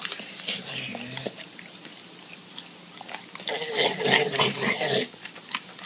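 Golden retriever biting and chewing hand-fed banana pieces, with soft mouth clicks and smacks. A soft voice sounds for about a second and a half around three and a half seconds in.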